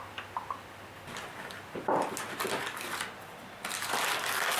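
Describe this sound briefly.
Baking paper crinkling and rustling in several bursts as it is handled and peeled off a chocolate sponge cake, with a few sharp knocks in between.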